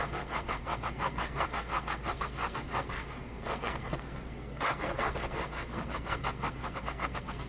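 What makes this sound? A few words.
foam scraping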